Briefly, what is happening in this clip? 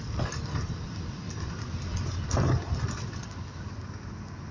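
Car driving along a road, heard from inside the cabin: a steady rumble of engine and tyres.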